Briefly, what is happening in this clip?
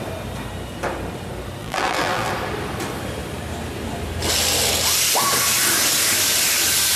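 Hose-fed handheld air tool working on aluminium aircraft skin. It runs in a few short bursts.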